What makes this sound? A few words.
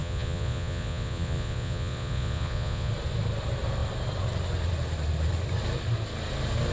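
car engine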